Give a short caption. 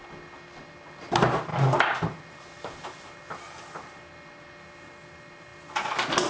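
Hands slapping down onto paper cards on a tabletop.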